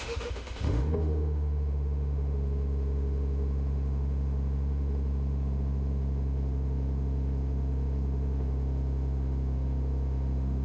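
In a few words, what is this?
car exhaust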